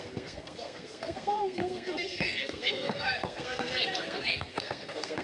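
Streetball game in play: a basketball bouncing and players' feet knocking on the court in an irregular patter, under voices calling out.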